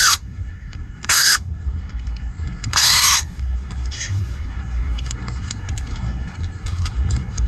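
Electric screwdriver with a T8 Torx bit running in three short spins about a second and a half apart, backing out the controller housing's screws. Light clicks and taps of small parts being handled follow.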